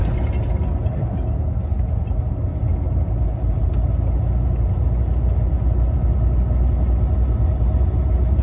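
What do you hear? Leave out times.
Semi truck's diesel engine and tyre noise heard from inside the cab, a steady low drone while cruising on a snow-covered highway.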